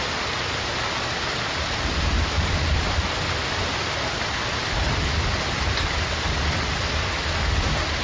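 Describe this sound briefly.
Steady hurricane rain falling, an even hiss with low rumbles swelling up a few times.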